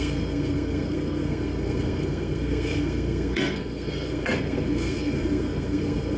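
Steady low hum in a kitchen during cooking, with two sharp clicks of a utensil against a pan about a second apart near the middle.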